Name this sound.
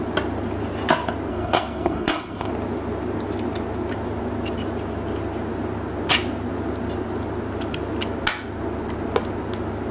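camera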